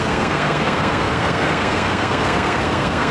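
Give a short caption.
Loud, steady wind rush on the onboard camera's microphone of an FPV Raptor model plane in flight, with the steady hum of its propeller motor underneath.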